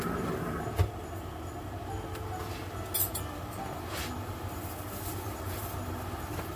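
The metal lid of a Pit Boss wood-fired pellet grill shutting with a single sharp clank about a second in, over a steady low hum. A couple of light rustles follow a few seconds later.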